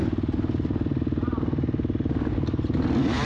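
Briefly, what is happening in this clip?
Gas Gas EX250F four-stroke single-cylinder dirt bike engine revving up and down as it is ridden slowly through mud and over logs.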